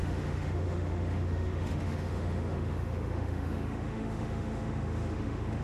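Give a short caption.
Volvo B10BLE single-deck bus heard from inside the saloon: its rear-mounted six-cylinder diesel engine running as the bus drives, the engine note rising and falling several times.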